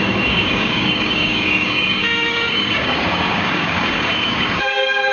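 Convoy of trucks passing at close range, engines running with horns sounding over the traffic noise. About four and a half seconds in, one clear horn blast is held for about a second.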